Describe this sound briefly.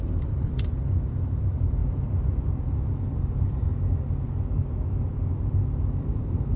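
Car driving at a steady speed, heard from inside the cabin: a steady low rumble of engine and road noise with a faint hum, and a couple of faint clicks.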